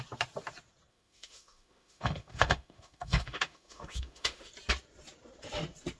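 Paper trimmer and a freshly cut sheet of white cardstock being handled: a string of short clicks, taps and paper rustles with quiet gaps between, as the trimmer's clamp bar is lifted and the card is slid out and laid down.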